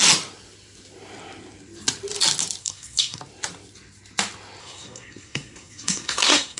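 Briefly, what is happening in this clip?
Black heavy-duty adhesive tape being pulled off its roll in short, rasping strips, over and over, as it is wound tightly around a stroller's handle tube.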